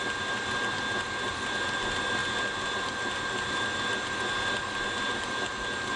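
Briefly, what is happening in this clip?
KitchenAid stand mixer running steadily on high, its wire whisk beating thick marshmallow mixture in the steel bowl: a steady motor whine over an even whir.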